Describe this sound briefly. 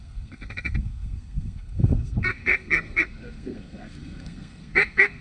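Mallard duck call blown in repeated strings of quick quacks, string after string, to draw circling mallards in to the decoys.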